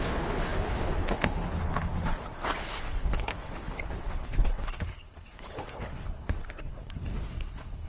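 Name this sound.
outboard motor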